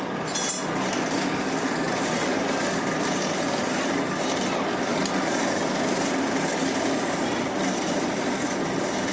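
Hand-cranked forge blower running steadily, a continuous whirring rush of air feeding the charcoal fire. A short metallic clink about half a second in.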